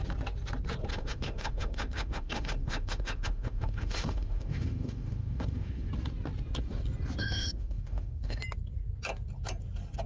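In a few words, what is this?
rooster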